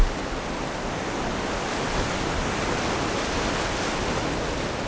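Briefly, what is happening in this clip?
Surf washing and breaking against the rocks of a jetty, a steady rushing noise.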